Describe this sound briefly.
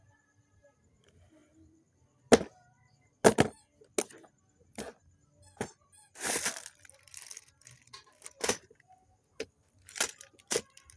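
Unboxing and building a small plastic brick set: sharp clicks and taps from the packaging.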